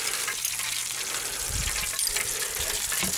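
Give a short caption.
Freshly hot-smoked meat sizzling on the wire grate of a wood-fired smokehouse, a steady crackling hiss with small pops.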